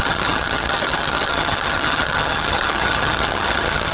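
Small Tesla coil, run by a homemade MOSFET driver, arcing to a screwdriver held near its top terminal: four or five sharp, irregular snaps over a steady hiss.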